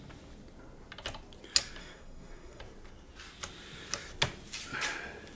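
Scattered light metallic clicks and taps of steel parts being handled and fitted by hand at the rear of a Browning 1919 machine gun's receiver, as its trigger actuator is put on.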